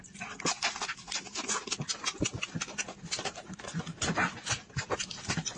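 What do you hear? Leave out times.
Close-miked eating of a braised sheep head: meat pulled from the bone, wet chewing and lip-smacking, with many sharp clicks. A dog's panting and whimpering runs underneath.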